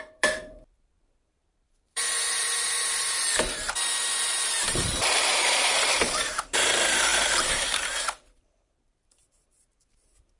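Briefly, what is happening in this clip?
Angle grinder with a thin cut-off disc cutting into a steel plate held in a vise, in several long stretches of steady, loud grinding that start and stop abruptly.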